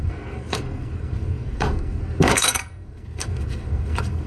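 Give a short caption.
Adjustable wrench clinking and clicking on the metal fuel-line fitting of a Saab 900S fuel pressure regulator as the fitting is loosened.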